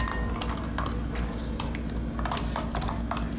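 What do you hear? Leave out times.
Metal spoon stirring a thin yeast batter in a glass bowl, clinking and scraping against the glass at irregular moments.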